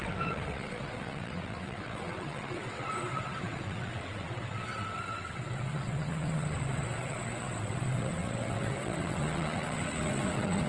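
Road traffic climbing a hill: light diesel trucks, cars and motor scooters driving past, a steady mix of engine noise and tyre hiss. The low rumble of truck engines grows louder in the second half.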